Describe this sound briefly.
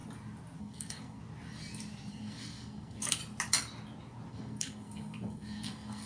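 Spoon and plates clinking as food is served and eaten, a few short sharp clinks.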